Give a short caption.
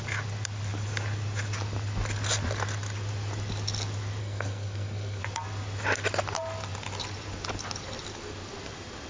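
A puppy chewing and biting in play.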